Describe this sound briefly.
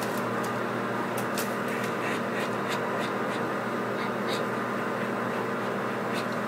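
Soft kissing smacks and nuzzling against a Chihuahua's fur, heard as scattered short clicks over a steady low electrical hum.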